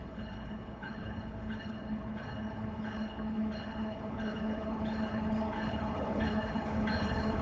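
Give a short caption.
CSX freight train's diesel locomotives drawing nearer, their steady engine drone growing steadily louder.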